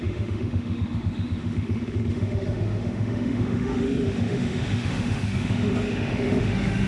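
A motorcycle engine running steadily with a fast, even beat, getting a little louder in the second half.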